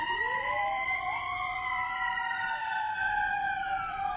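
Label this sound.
siren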